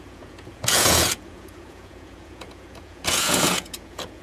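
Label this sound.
power drill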